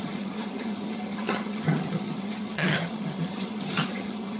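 Three light clicks of kitchen utensils, about a second apart and starting about one and a half seconds in, over a faint steady hum.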